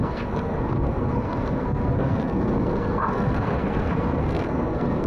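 Wind buffeting the microphone of a camera carried on a moving bicycle: a steady, uneven low noise.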